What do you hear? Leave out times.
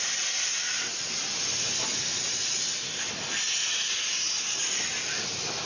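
Steam locomotive venting steam.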